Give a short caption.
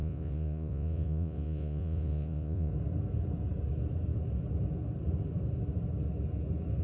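Handheld butane torch burning steadily with a constant low rushing flame noise as it heats a partial denture framework to red heat for soldering a wrought wire.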